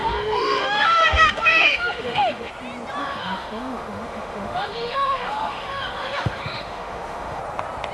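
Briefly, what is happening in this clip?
Low rumbling noise on the microphone.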